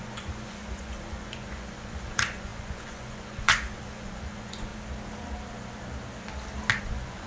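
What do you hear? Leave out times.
Eating sounds: a few short, wet, sharp smacks and clicks from chewing with the mouth and pulling apart grilled skewered meat by hand, over a low steady hum.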